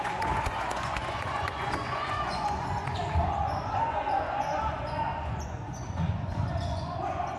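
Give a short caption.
Basketball game play in a large, echoing gym: the ball bouncing on the hardwood court amid a steady mix of players' and spectators' voices.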